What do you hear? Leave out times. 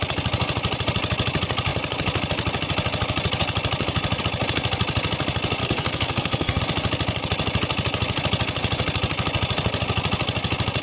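Pump engines of a tin-mining rig running steadily at constant speed, with high-pressure water jets hissing from the hoses as they blast the sandy pit walls.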